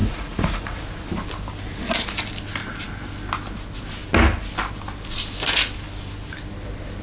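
Light paper rustles and small handling knocks of book pages being leafed through, with one sharp knock about four seconds in.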